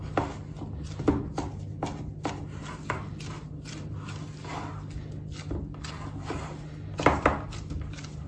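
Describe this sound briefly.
Gloved hand pressing and spreading cookie dough into a round baking pan: soft, irregular taps and knocks of hand and dough against the pan.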